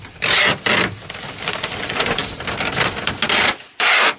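Tyvek tape being pulled off its roll and pressed onto Tyvek house wrap: a run of short rasping rips as the tape peels off, with crinkling of the wrap. The loudest rips come about half a second in and just after four seconds.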